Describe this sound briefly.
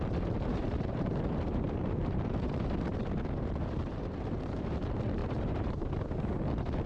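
Loud, steady wind buffeting on the microphone of a 2002 Fountain 35 Lightning powerboat running at about 50 mph, mixed with the boat's engine and water noise.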